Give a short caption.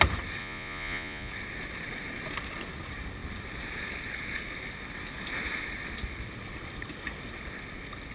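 Steady rush of wind and water along the hull of a Grand Surprise sailing yacht under way under mainsail and spinnaker.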